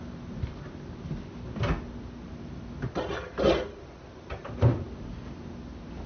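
A series of about five knocks and clunks, like kitchen things being handled and set down, the loudest a sharp knock about four and a half seconds in, over a faint steady hum that stops near the end.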